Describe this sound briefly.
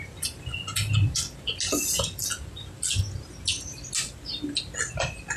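Eating sounds close to the microphone.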